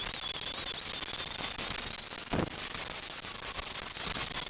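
Angle grinder running with its disc worked over the metal hub of an old wooden wagon wheel: a steady hiss with a thin high whine that fades after about a second, and one sharp knock about halfway through.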